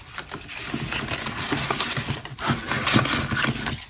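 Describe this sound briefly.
Paper banknotes and a plastic cash-binder pocket being handled close up.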